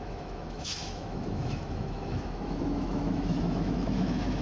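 Class 66 diesel locomotive's two-stroke V12 engine running as the locomotive moves slowly along on a shunting move, a steady low drone that grows louder after about two and a half seconds as it draws nearer. A single sharp clack about a second in.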